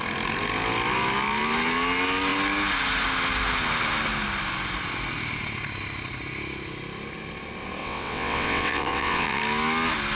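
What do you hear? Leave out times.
Aprilia SXV supermoto's V-twin engine heard from on board at race pace, its pitch climbing several times as it accelerates and falling away as it backs off for corners, over a low rush of wind.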